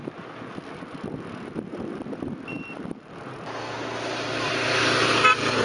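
Wind buffeting the microphone for about three seconds, with a brief high beep near the end of that stretch; then a passing motor vehicle on the road swells up and fades away.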